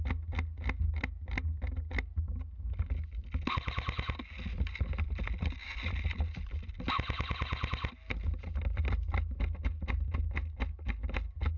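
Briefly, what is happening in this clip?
Airsoft gun firing long strings of rapid, evenly spaced shots. Two stretches of louder rushing noise come in between the strings of shots, over a steady low rumble.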